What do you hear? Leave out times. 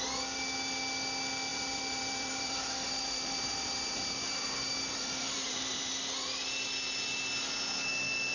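Tornos Schaublin 65 CNC lathe running, its turrets visibly moving.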